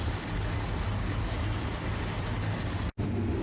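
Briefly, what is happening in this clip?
A stir-fry of chicken, tomato and onion being stirred in a small saucepan over a lit gas burner. There is a steady low hum, with a few sharp knocks of the utensil against the pan.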